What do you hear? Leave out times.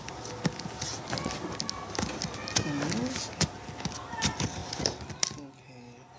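Many small clicks and knocks of close handling, with a few brief spoken sounds among them.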